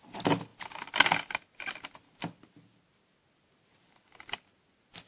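Plastic Blu-ray case being handled: a run of rustling and clicking for about two seconds, then a few separate clicks near the end.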